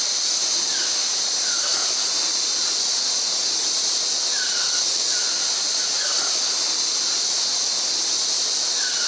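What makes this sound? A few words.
insects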